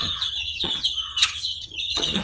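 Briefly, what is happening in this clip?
Young country chicks, about one and two weeks old, peeping continuously in rapid, short, high-pitched chirps, with a few soft taps among them.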